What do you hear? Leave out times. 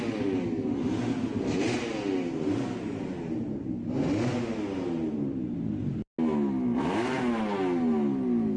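Racing motorcycle engines being revved.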